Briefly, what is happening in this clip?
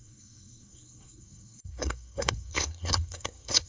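Knife blade scraping the scales off a crappie on a wooden cutting board.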